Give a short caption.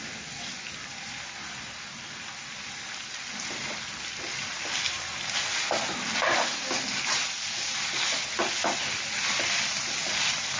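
Khoa (mawa) sizzling in ghee in a nonstick pan while a wooden spatula stirs and scrapes it.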